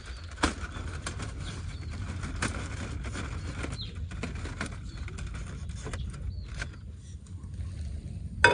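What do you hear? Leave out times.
Metal clicks and knocks from a portable gas camping stove being set up: a folding aluminium windscreen handled, a gas canister fitted and a pot set in place.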